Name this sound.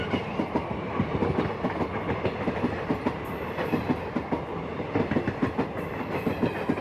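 passing train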